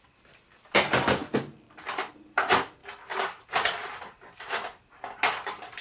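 Metal hand tools and sockets clattering and clinking as someone rummages for a socket: a quick run of knocks and rattles with a brief metallic ring in the middle.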